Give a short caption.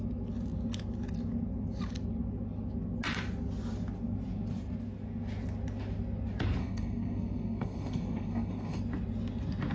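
Small laser-cut plywood hinge parts clicking and tapping as fingers fit and turn them, with a few sharper clicks.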